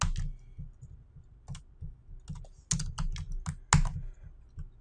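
Computer keyboard keys and mouse clicking: a dozen or so sharp, irregularly spaced clicks, the loudest a little under half a second in and about four seconds in, as text is copied and pasted between files.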